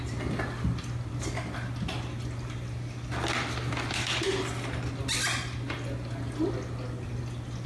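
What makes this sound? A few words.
pet fountain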